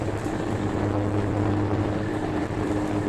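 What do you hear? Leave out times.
Cabin noise of a turboprop airliner climbing out after takeoff: a loud, steady drone from the engines and propellers, with a deep hum and a steady higher tone over it.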